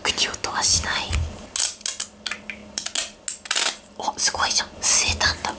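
Sticky, wet clicks and squelches of slime being pressed out of a plastic syringe and pulled off a wooden tabletop, mixed with a man's close whispering.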